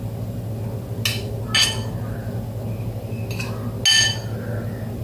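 A metal spoon clinking against a ceramic bowl while scooping sauce: three short clinks, the loudest about four seconds in.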